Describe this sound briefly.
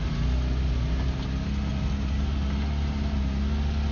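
Off-road 4x4's engine pulling steadily in first gear through a deep, washed-out rut, its note holding nearly constant with slight wavers.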